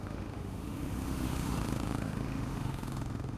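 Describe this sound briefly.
Motorcycle engine running as the bike pulls away and rides on.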